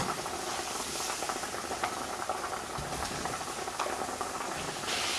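Marinated minced meat hitting a hot pan of browned onions and garlic and sizzling as it fries, with light clicks of a spatula stirring it. The sizzle grows louder about four and a half seconds in.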